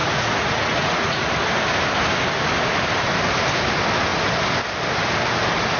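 Steady, loud rushing noise with no distinct strokes, dipping briefly about four and a half seconds in.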